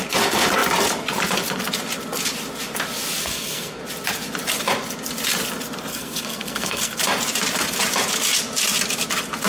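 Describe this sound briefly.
Hands patting and pressing a wet meatloaf mixture into shape on a foil-lined baking sheet: irregular soft slaps and taps, a few sharper ones, over a steady low hum.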